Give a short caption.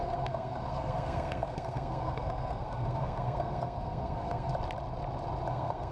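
Steady rush of wind and wet-tyre spray from a road bicycle riding at speed on a rain-soaked road, heard from the handlebars.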